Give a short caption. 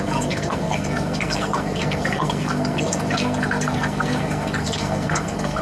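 Water dripping and trickling in a turtle aquarium, many small irregular drips over a steady low motor hum, typical of a running tank filter.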